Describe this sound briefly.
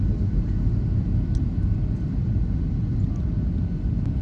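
Steady cabin noise inside a Boeing 737-800 on landing approach with flaps extended: a deep, even rumble with a faint high steady tone above it.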